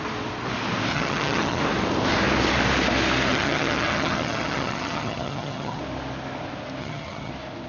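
A car passing on the street: a rushing tyre and engine noise that swells over a couple of seconds, is loudest about halfway through and fades away. A steady low hum runs underneath.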